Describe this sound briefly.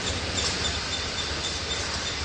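A motor vehicle's engine running with a steady low hum.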